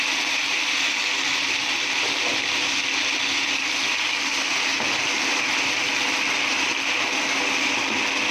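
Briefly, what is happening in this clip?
Mushroom pieces sizzling as they fry in hot oil in a nonstick pan, a steady hiss that carries on while they are stirred.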